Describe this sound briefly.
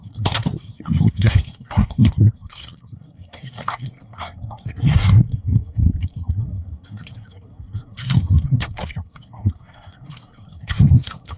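Water slapping, trickling and dripping around a small fishing boat, with irregular knocks and low thumps.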